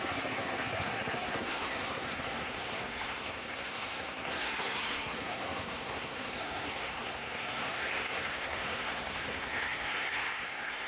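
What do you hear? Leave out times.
Old diesel engine driving a circular sawbench, its blade ripping a log lengthwise. The engine runs steadily under it while the higher cutting hiss swells and eases several times as the log is pushed through.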